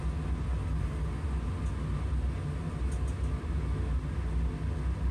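Steady low mechanical hum and rumble, with a few faint light ticks about two and three seconds in.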